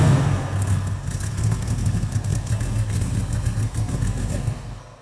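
Chevrolet V8 in a 1929 Ford roadster pickup hot rod, settling back from a rev at the start into a steady idle, then fading out near the end.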